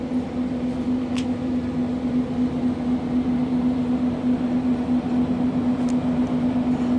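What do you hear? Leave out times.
Steady mechanical hum with one constant low tone.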